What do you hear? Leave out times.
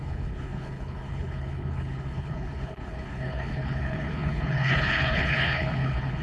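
EMD WDP4 diesel-electric locomotive's 16-cylinder two-stroke engine running as it approaches, a low drone that grows louder.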